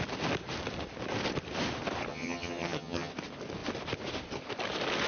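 Plastic bale sacking rustling and crackling as it is cut and pulled open by hand, in a continuous run of crinkles and rips.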